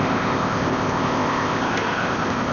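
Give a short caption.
Road traffic going by.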